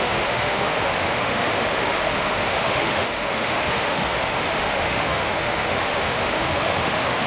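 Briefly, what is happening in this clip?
Floodwater rushing through a concrete river channel: a steady, even roar of fast, turbulent water.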